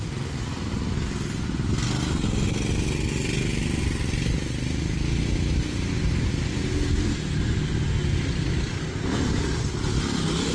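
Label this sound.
ATV engine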